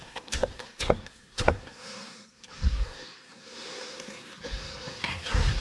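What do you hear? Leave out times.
Knocks and scrapes of a caver's body and gear against wet rock while climbing through a narrow muddy cave passage.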